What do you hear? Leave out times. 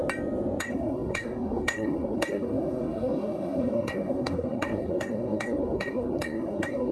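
Hand hammer blows on a steel anvil as hot steel stock is flattened.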